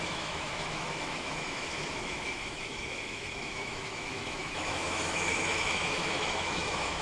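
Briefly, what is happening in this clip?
Tri-ang Hornby model trains running on the layout's track: a steady rumble of small wheels on rail with a constant high whine.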